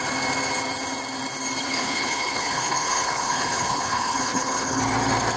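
Benchtop bandsaw running steadily, its blade cutting through a block of balsa wood. The sound dips briefly near the end.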